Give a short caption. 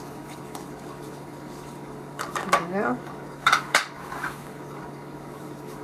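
Glass food-storage dishes and their plastic snap-lock lids clinking and knocking as they are handled and set down on a table: a scatter of sharp knocks.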